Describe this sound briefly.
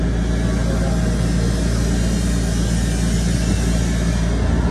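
Steady low mechanical hum, like a motor running, at an even level throughout.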